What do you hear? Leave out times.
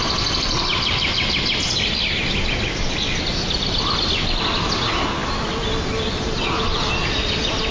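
Summer outdoor ambience: insects chirring in repeated trains of quick, even ticks, with a few birds calling, over a low steady background hiss.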